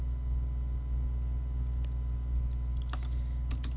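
Computer keyboard typing: a few quick keystrokes about three seconds in, over a steady low hum.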